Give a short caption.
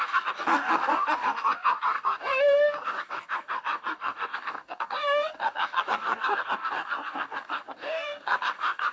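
People laughing hard and at length in rapid, continuous bursts.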